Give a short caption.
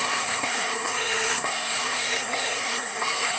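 Drill press running with its twist drill boring through a thick aluminum hub: a steady high whine over the motor's hum.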